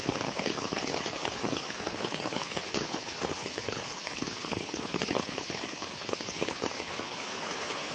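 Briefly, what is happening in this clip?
Heavy rain falling steadily, mixed with the rush of muddy floodwater running down a roadside ditch.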